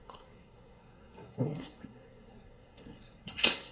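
Mouth and handling noises of someone tasting a piece of set gelatin. There is a soft sound about one and a half seconds in, then a short, sharp breathy noise near the end, the loudest sound, as the piece goes into the mouth.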